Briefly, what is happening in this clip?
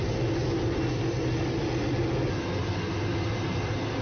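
MQ-8B Fire Scout unmanned helicopter's turboshaft engine running with its rotors turning: a steady turbine whine over a rushing noise.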